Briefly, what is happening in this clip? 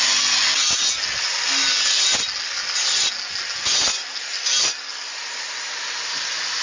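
Electric angle grinder with a soft rag-type abrasive disc cleaning rust off a steel scythe blade before peening.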